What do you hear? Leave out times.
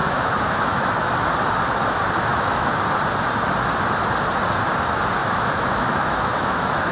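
Waterfall: falling water making a steady, unbroken rush.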